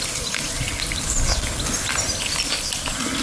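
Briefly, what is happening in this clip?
Sheep grazing at close range: irregular crisp clicks and rips of grass being torn off and chewed, over a low rumble.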